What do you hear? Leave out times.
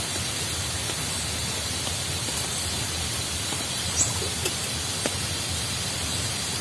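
Steady hiss of rain falling in tropical forest.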